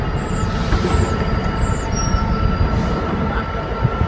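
Class 66 diesel-electric freight locomotive approaching from a distance, a steady low rumble with a faint steady high whine above it.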